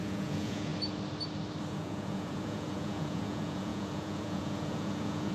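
Steady hum of a stopped train's running machinery, with a constant low tone, mixed with the rush of floodwater pouring over the track in heavy rain.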